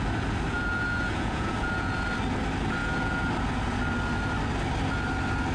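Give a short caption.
Diesel engine of a Cat CS533E single-drum road roller running steadily.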